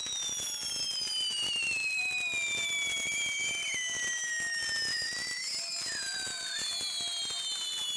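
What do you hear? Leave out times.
Several whistling fireworks going off at once.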